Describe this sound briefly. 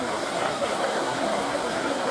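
Surf washing through a river mouth, a steady, unbroken rushing noise.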